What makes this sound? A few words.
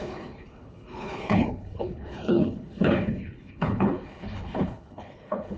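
knocks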